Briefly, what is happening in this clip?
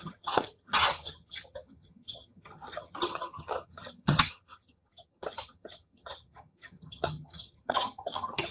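Very young kitten suckling hungrily from a milk feeding bottle: irregular wet sucking, smacking and clicking sounds in uneven bursts.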